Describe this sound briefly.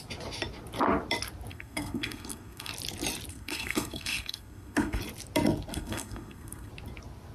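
Metal chopsticks and a spoon clicking and scraping against a dish while stirring sticky flat glass noodles and set cheese. Irregular light clicks.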